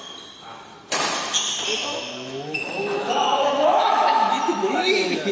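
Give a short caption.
Badminton play in an indoor sports hall: sharp racket strikes on the shuttlecock, with players and onlookers shouting and calling out loudly between and during rallies.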